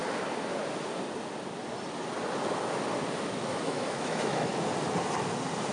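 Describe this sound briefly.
Heavy storm-swell surf breaking and washing up the beach in a continuous rush of water, swelling and easing as the waves come in.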